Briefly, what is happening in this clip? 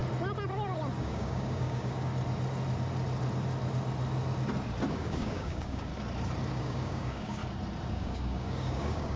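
Semi tractor's diesel engine idling steadily.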